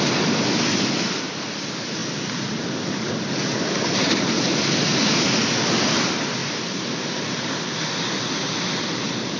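Ocean surf breaking and washing up a beach, swelling twice, with wind buffeting the microphone.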